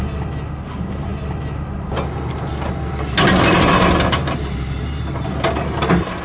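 A steady low engine hum that cuts off suddenly near the end, with a loud burst of cloth rustling and scraping about halfway through as an old blanket is pulled from a truck bed, and a shorter one just before the hum stops.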